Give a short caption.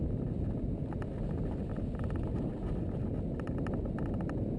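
ATV driving through deep snow, its engine and the churning snow heard as a muffled, low, steady rumble, with a few sharp knocks.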